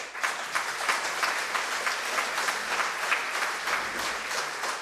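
Audience applauding: many hands clapping at once in a steady, dense patter.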